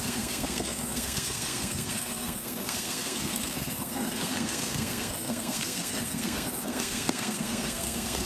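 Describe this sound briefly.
Dog sled running over a rough glacier surface: the runners scrape and hiss continuously, and the frame, which has no suspension, rattles and clatters constantly over the bumps.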